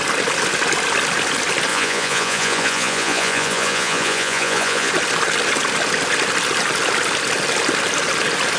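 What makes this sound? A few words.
stream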